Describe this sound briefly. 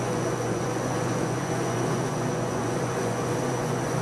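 Sandblaster blasting a sheet of glass: a steady hiss of compressed air and abrasive grit with a constant machine hum underneath, unbroken throughout.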